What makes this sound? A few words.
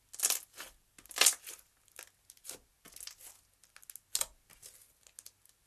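slime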